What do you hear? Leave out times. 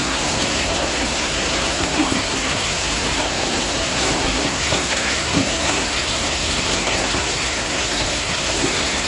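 Heavy rain pouring steadily, an even hiss with scattered sharp drop ticks.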